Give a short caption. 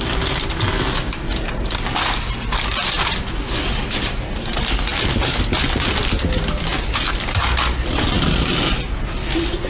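Aluminium foil crinkling and rustling in irregular crackles as a fish is handled and wrapped in it.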